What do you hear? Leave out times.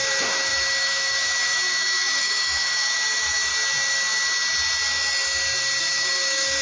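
CNC router's trim-router spindle running at high speed, about 30,000 rpm, as it carves a 3D relief into a small block of wood: a steady high whine over a rough cutting noise.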